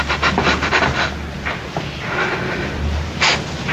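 A man's quiet, quick sniffs and snorting breaths: a run of short sniffs at the start and one sharper snort about three and a half seconds in.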